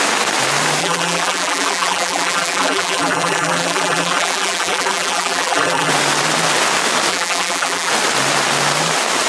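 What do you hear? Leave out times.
Water of a creek running steadily as it starts to flow down its formerly dry bed, an even rushing sound.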